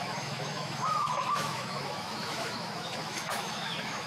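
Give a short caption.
Wild forest ambience.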